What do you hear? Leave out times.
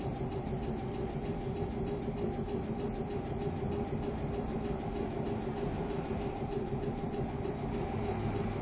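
Steady hum of a stationary Fukui Railway tram heard from inside the car, with several steady tones from its onboard equipment over a low rumble.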